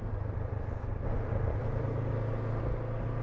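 Honda NX500 motorcycle's parallel-twin engine running at a steady cruise, a low even drone under a rush of road and wind noise.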